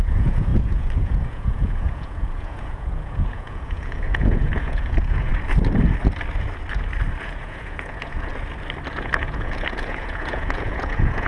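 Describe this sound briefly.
Wind buffeting the microphone of a chest-mounted GoPro on a moving bicycle, a heavy rumble mixed with tyre and road noise.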